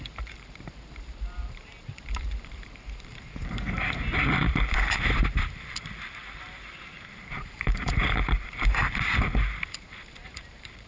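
Wind gusting over a helmet camera's microphone, a low buffeting rumble with crackles in two loud bursts, the first about four seconds in and the second about eight seconds in.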